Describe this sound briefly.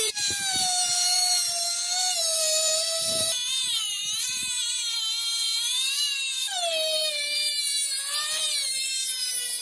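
A handheld rotary tool grinds the edge of a steel sword blade with a high whine whose pitch wavers and dips under load.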